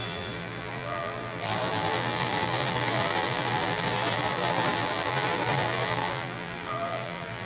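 Domestic electric sewing machine sewing a zigzag stitch along a fabric edge in one run of about four and a half seconds. It starts about one and a half seconds in and stops near the end, with fast, even needle strokes.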